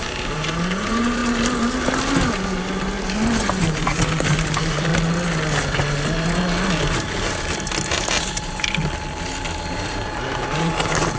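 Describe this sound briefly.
Electric motor of a Traxxas TRX-4 RC crawler whining as the truck crawls over rocks, its pitch rising and falling with the throttle. Small knocks and scrapes of the tyres and chassis on stone.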